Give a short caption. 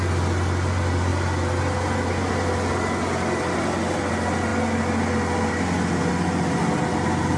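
Heavy diesel trucks passing close by on a highway.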